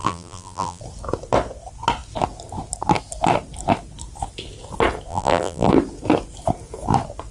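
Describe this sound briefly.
Close-up biting and chewing of small pieces of dry white chalk: sharp, irregular dry crunches in quick runs, broken by a couple of brief pauses.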